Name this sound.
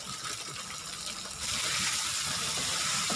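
sizzling food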